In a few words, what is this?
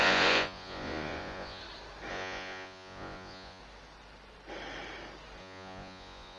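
breathing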